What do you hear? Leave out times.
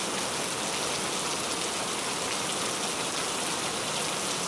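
Steady rainfall: an even hiss of rain with a few single drops standing out now and then.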